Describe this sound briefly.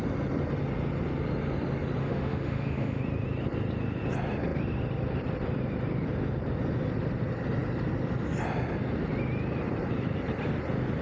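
KTM 890 Adventure R's parallel-twin engine running at a steady cruise, its drone mixed with steady wind and road noise.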